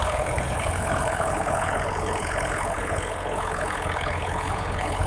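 Massey Ferguson 240 tractor's three-cylinder diesel engine running steadily as the tractor drags its rear blade through loose soil.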